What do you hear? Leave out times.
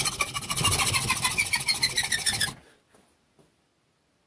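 Hand hacksaw cutting a hardened-steel wheel brace held in a lathe chuck: a continuous rasping cut with a ringing pitched tone from the blade and the hard steel.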